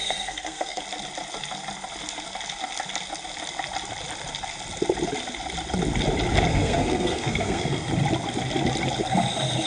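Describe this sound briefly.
Scuba regulator exhaust bubbles rushing and bubbling underwater, heard through the camera housing.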